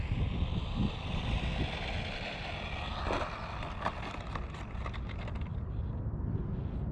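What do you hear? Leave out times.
RC model airplane's motor and propeller whine, shifting in pitch as the plane comes in low.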